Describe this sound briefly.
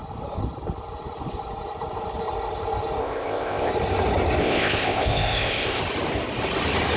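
Passenger train coaches passing close on the adjacent track.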